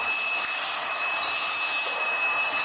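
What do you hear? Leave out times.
Automatic bottle labeling machine running, its conveyor carrying glass bottles through the labeling station. A steady mechanical noise with a high-pitched whine, and irregular clicks and knocks from the bottles and mechanism.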